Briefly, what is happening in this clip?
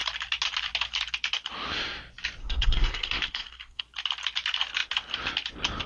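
Typing on a computer keyboard: quick runs of key clicks, broken by a couple of brief pauses.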